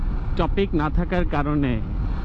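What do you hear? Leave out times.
A man talking throughout, over the steady low rumble of a motorcycle being ridden: engine and wind on the helmet-mounted microphone.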